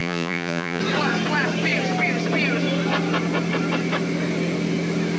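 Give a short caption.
Jungle Cruise ride boat's motor running with a steady hum, with voices over it.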